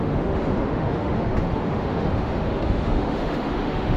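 Surf washing up the beach: a steady, even rush of breaking waves.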